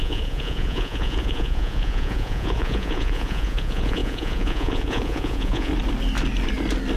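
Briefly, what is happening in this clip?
Mountain bike rolling over a gravel dirt road: tyres crunching and the bike rattling with many small clicks, over a steady low rumble of wind on the camera's microphone.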